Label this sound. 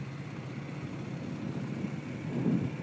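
truck engine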